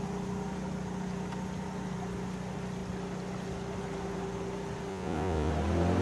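Longboat's engine running at a steady hum, then changing to a lower, louder note about four and a half seconds in.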